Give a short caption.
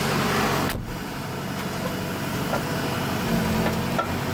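John Deere tractor engine running steadily, heard from inside the cab.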